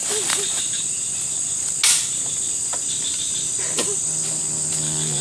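Steady high-pitched chorus of insects, with one sharp crack about one and a half seconds in, the loudest sound, and a couple of lighter knocks after it.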